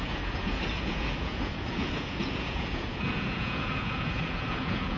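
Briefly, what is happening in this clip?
Passenger train passing on the embankment overhead, its wheels clattering over the rail joints in a dense, continuous run.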